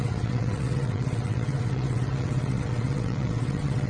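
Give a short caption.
Ducati Panigale V2's 955 cc Superquadro V-twin engine idling steadily just after being started.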